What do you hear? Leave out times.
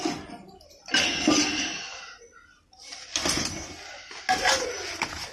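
Stainless steel plates and bowls clanking against each other as they are handled and set down: about five sharp clanks.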